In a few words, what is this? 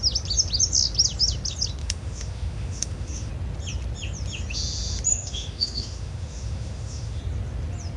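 songbird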